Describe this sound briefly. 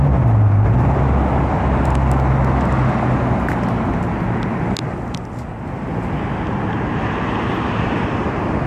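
Road traffic.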